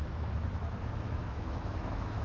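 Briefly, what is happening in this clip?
City street traffic: a steady low engine rumble.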